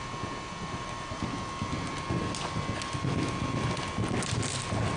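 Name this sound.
horse hooves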